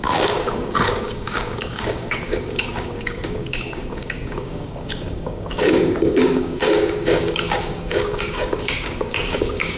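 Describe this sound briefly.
Crunchy yellow Happy Bear stick snacks being bitten and chewed.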